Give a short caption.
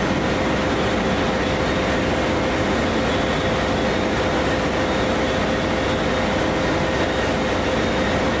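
V/Line N Class diesel-electric locomotive and train running, a loud steady engine and rail noise.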